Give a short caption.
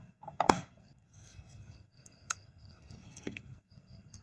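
Close-up paper-crafting handling sounds: tweezers and fingers clicking and tapping on a clear plastic sticker box, with light rustling of stickers and paper as a sticker is lifted and pressed onto a journal page.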